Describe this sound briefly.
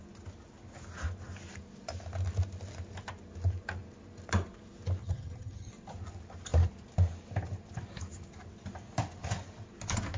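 Irregular clicks, taps and rubbing from hands working at a Miele W 5825 front-loading washing machine's rubber door seal and stainless drum, with a few sharper knocks.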